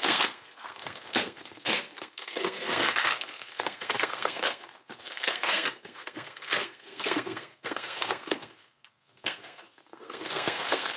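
Cardboard shipping box being torn open and its paper packing crumpled and pulled out, in irregular bursts of rustling and tearing with brief pauses.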